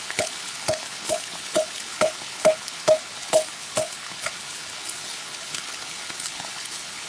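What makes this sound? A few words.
batoning wood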